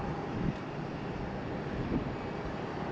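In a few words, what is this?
jet engine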